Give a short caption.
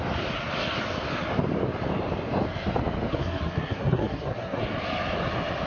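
Jet aircraft engines running, a loud, steady rushing noise that holds on without a break.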